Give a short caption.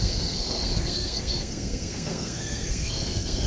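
Open-air background noise: a steady low rumble and hiss.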